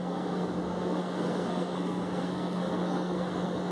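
A boat's motor running steadily, a constant low hum over an even wash of noise.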